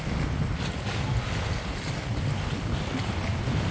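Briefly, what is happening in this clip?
Wind buffeting the microphone as a steady low rumble, over choppy water washing against pier pilings and rocks.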